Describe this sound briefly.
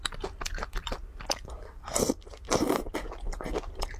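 Close-miked eating of noodle soup: steady wet chewing and mouth clicks, broken several times by longer slurps as noodles are drawn in.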